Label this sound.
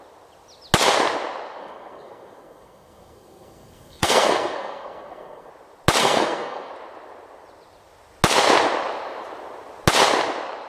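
pistol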